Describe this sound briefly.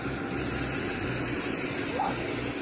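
Electric air pump running steadily as it inflates the ring of an inflatable rubber paddling pool.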